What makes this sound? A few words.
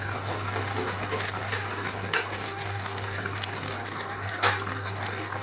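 boiling pot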